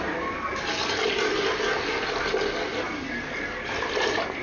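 Very hot water poured into a metal pot of ghee-fried biryani rice, splashing steadily for about three and a half seconds, with a click of the pouring vessel against the pot at the start.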